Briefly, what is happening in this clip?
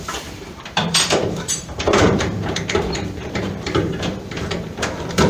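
Irregular knocks, clicks and rattles of hands working at the back of a washing machine's cabinet among its wiring and hoses.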